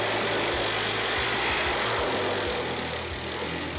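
Handheld pneumatic planishing hammer running steadily, its dies rapidly tapping a steel car hood panel to smooth it, worked at reduced air pressure with light pinch on the dies.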